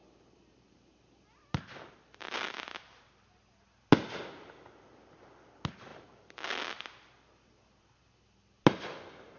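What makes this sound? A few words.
firework cake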